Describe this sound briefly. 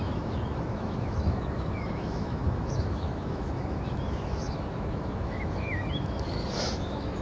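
Open-air background noise with small birds chirping and singing at intervals.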